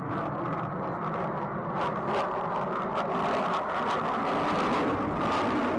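Jet engine rumble of a fighter jet approaching at an air show, steady and edging louder toward the end, with a few faint clicks over it.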